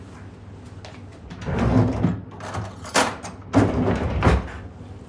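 Kitchen cupboards and drawers being opened and shut: three rough sliding noises about a second apart, with a sharp knock a little after two and a half seconds in.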